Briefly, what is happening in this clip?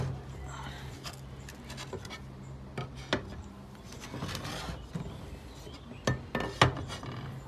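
Curved smoked-glass chandelier shade panels clinking against each other and being set down on a plastic table: several sharp clinks.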